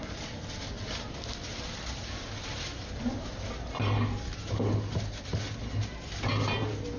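Aluminium foil covers crinkling as they are pulled off clay biryani pots, with four knocks of the clay pots in the second half, the first, about three and a half seconds in, the loudest.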